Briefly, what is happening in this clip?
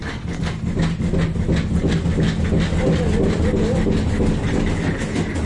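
Panasonic NA-F65G7 top-loading washing machine running with a loud, rhythmic rattling and knocking rumble: the abnormal noise it is being checked for.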